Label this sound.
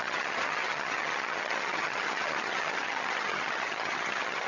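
audience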